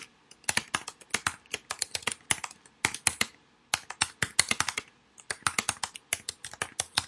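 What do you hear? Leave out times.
Typing on a computer keyboard: a fast, uneven run of key clicks with a few short pauses.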